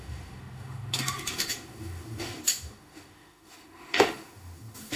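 Scattered metallic clinks and taps of a wrench and screwdriver working a valve-lash adjuster and its lock nut on the rocker gear of a Ferguson TEA engine. There is a quick cluster of clicks about a second in and a single louder clink about four seconds in.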